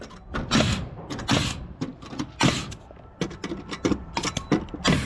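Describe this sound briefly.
Pneumatic framing nailer firing nails through plywood roof sheathing into wooden trusses.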